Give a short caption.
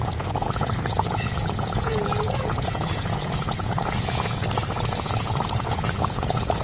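Thick mustard gravy with hilsa fish simmering in a kadai over a wood fire, bubbling and popping steadily.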